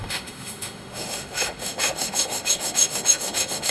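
Hacksaw cutting through a solid brass round bar clamped in a vise, in quick, even rasping strokes of about four a second. The strokes get louder after the first second.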